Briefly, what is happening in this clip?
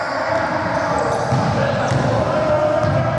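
Basketball game in a large gym: the ball bouncing on the hardwood floor during play, with players' shouted calls, echoing in the hall.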